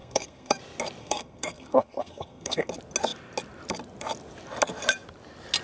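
Metal spoon clinking and scraping against a ceramic bowl: an irregular run of light, sharp clicks, several a second, as sour cream is scooped and stirred through shredded beef.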